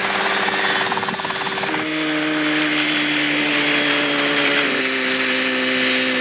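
Revolution Mini 500 single-seat homebuilt helicopter running on the ground, warming up: a steady buzzing engine-and-rotor drone. Its pitch drops a little in two sudden steps, about a third and two-thirds of the way through.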